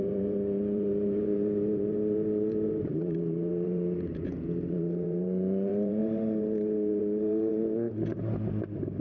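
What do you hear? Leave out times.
Yamaha MT-09's inline-three engine through a Yoshimura R55 slip-on exhaust, running under way. Revs stay mostly steady.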